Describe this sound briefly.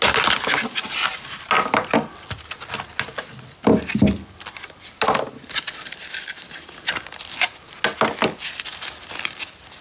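Cardboard box and clear plastic clamshell packaging being handled and pried open by gloved hands.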